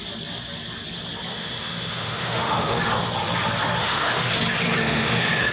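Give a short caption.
Outdoor background of a steady insect drone with a few short rising bird chirps.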